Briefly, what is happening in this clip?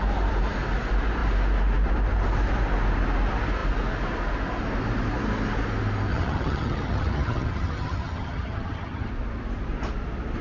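Road traffic noise.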